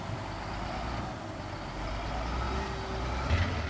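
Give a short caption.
Caterpillar 966F wheel loader's diesel engine running as the machine works and drives over soft ground, its pitch rising and falling with the throttle.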